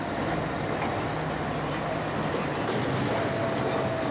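Heavy road transporter with a subway car on its low trailer moving past at low speed: a steady rumble of engine and wheels. There is one sharp clank about three seconds in, and a short steady tone just after it.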